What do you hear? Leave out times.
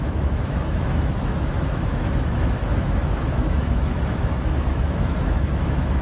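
Steady low drone of a semi truck's diesel engine together with road noise, heard inside the cab while cruising at highway speed.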